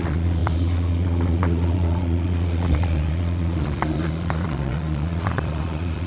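A steady low mechanical hum, with light scattered ticks and crunches from huskies' paws moving in snow.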